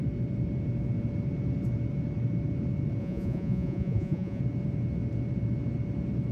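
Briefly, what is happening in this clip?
Cabin noise of a Boeing 787-9 climbing out after takeoff: the GEnx-1B turbofans' steady low roar mixed with airflow past the fuselage, with a steady hum and a fainter, higher tone over it.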